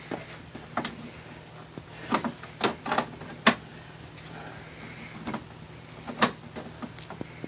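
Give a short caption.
Irregular clicks and knocks of hands handling a small red toy piece and a spring clamp against a wooden board, over a faint steady hum.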